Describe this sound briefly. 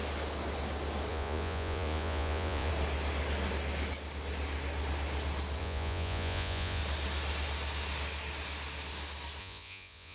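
Passenger coaches rolling slowly past along a station track, their wheels giving a continuous rumble.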